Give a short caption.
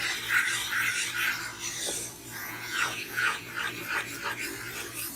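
Wooden spoon scraping and stirring a bubbling butter-and-flour roux in a nonstick frying pan.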